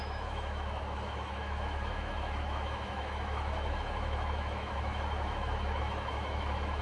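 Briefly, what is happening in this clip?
Class 156 Super Sprinter diesel multiple unit, its Cummins underfloor diesel engines running at a steady idle.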